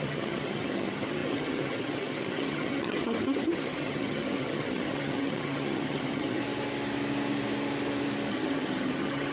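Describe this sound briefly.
Steady mechanical room hum, like a running fan, with a few even tones.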